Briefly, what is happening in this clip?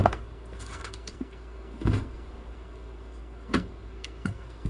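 Handling noise on a workbench: about five separate knocks and clatters as a silicone repair mat is spread out and equipment is set down on it.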